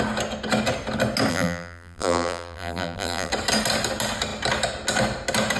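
Rapid small clicks and metal rattling as the handles and shrouds are worked off a brass concealed thermostatic shower valve, with one sharper knock about two seconds in.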